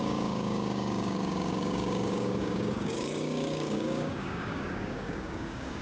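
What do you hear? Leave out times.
Kawasaki Vulcan 400 Classic V-twin with a non-stock muffler running at idle.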